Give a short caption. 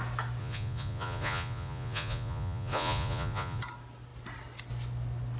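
Irregular small clicks and metallic clinks of hands handling the motor and its fittings during reassembly of an EverClean unit.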